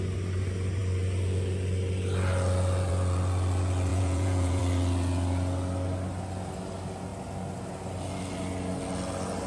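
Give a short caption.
Rice combine harvester's engine running steadily, a loud low hum.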